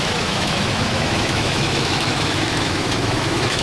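Steady low motor rumble, with a few faint clicks near the end.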